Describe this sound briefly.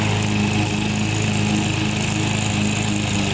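Briggs & Stratton 550 EX 140cc push mower engine running steadily at a constant speed under load as it cuts wet grass.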